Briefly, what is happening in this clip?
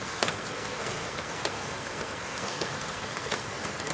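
Steady rain falling, with scattered sharper drops ticking here and there.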